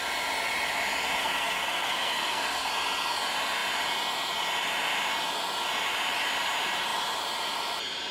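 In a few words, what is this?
heat gun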